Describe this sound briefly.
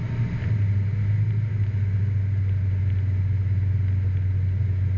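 Light aircraft engine and propeller droning steadily, heard inside the cabin of a Just Aircraft Highlander.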